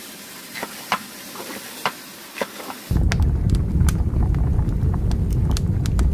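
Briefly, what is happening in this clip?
Knife slicing green peppers on a small wooden board: irregular sharp taps as the blade cuts through into the wood, over a steady hiss.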